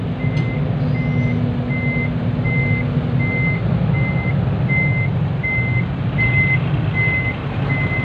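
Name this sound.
reversing alarm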